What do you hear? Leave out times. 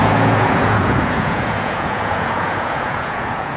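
Road traffic.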